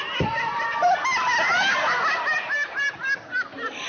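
Spectators, many of them children, shouting and laughing over one another in high voices, with short repeated calls in the second half. There is a low thump about half a second in.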